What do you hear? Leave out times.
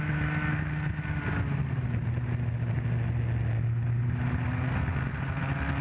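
Comer C50 two-stroke engine of a Bambino kart running flat out, heard from onboard.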